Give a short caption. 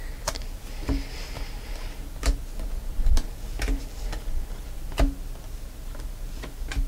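Stack of Donruss Optic baseball cards being flipped through by hand: light, irregular clicks and taps as each card is slid off the stack and set down, with a couple of soft sliding swishes.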